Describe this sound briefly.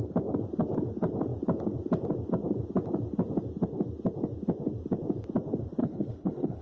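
Unborn baby's heartbeat picked up by a home fetal Doppler and played through a portable speaker: a fast, even whooshing beat of about 145 beats a minute.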